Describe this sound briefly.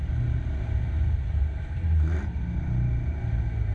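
Engine of a vintage MG racing special under hard acceleration, heard from the tail of the open car: the revs climb and drop back sharply again and again as the driver works through the gears. A constant deep rumble runs beneath it.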